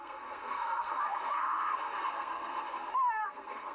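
Men laughing inside a car, over the steady noise of its engine running.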